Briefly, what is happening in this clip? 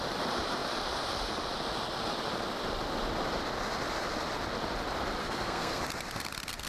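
Small youth-category firework fountains burning one after another, hissing as they spray sparks.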